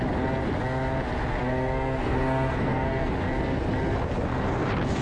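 Small moped scooter engine running at road speed, its note rising and falling again and again as the throttle is rolled on and off. Wind rushes over the microphone, with a stronger gust near the end.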